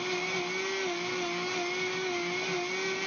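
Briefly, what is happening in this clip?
Countertop blender motor running steadily at high speed, grinding dehydrated chicken into powder.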